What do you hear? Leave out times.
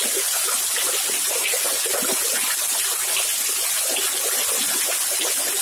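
Small waterfall falling in many thin streams over a rock ledge into a shallow pool: a steady hiss of falling, trickling water with scattered small splashes.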